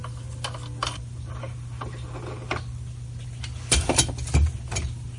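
Metal parts of a centrifugal casting machine's arm assembly clicking and tapping as they are handled and lifted off the shaft. A short cluster of louder metal clunks comes about four seconds in, over a steady low hum.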